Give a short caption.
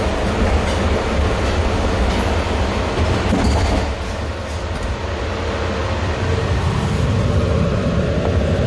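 Steady low rumble and hum inside an automated airport people-mover train car.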